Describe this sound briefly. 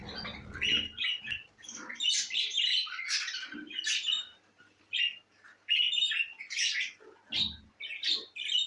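A cage of budgerigars chattering, a continual run of short high chirps and squawks, with a few soft low bumps among them.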